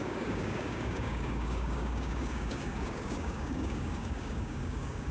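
Boeing 787 jet engines giving a low, steady rumble on final approach, swelling slightly about one and a half seconds in.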